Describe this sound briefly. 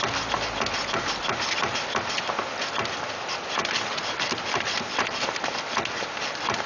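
Flip-flops tapping and slapping against a car's pedals as they are pumped.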